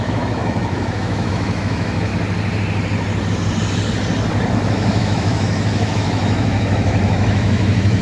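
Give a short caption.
Class 56 diesel locomotive 56091 thrashing under full power as it pulls away with a train, its Ruston-Paxman V16 engine drone growing louder.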